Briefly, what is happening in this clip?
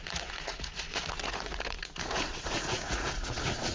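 Crinkly plastic candy packets being handled, squeezed and torn open, a dense run of irregular crackling and rustling.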